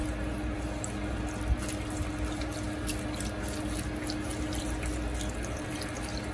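Chicken broth pouring from a carton in a thin stream onto seasoned crab legs, shrimp and corn in a stainless steel pot: a steady trickle with small splashes.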